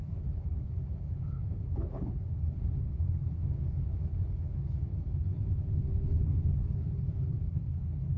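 Steady low rumble of a vehicle, heard from inside its cabin as it moves along a flooded road.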